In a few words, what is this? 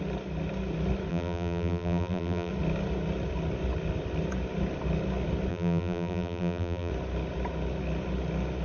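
saw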